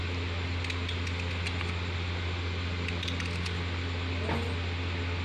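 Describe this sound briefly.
Knife chopping an onion held in the hand, with irregular small clicks and clinks as the blade and onion pieces hit a steel plate, over a steady low hum.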